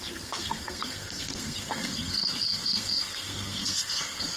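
An insect chirping a short run of high, evenly spaced pulses, about four a second, starting about two seconds in, over faint scattered clicks and rustles.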